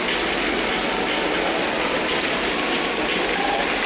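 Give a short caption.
Steady hiss of open-air ambience picked up by a phone microphone, with a few faint clicks scattered through it.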